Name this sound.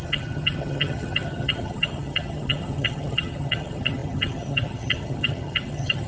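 turn signal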